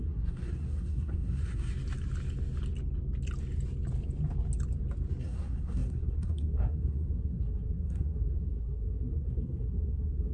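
A person chewing and biting a sandwich close to the microphone, with small crunches and mouth clicks, over a steady low hum.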